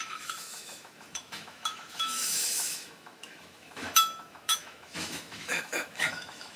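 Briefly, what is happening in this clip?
Drinking glasses and dishes clinking several times.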